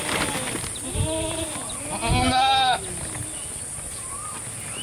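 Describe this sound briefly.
Goat bleating several times, with wavering calls.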